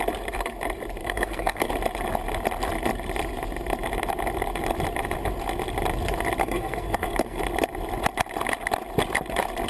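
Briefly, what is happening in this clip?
Mountain bike riding a dirt singletrack.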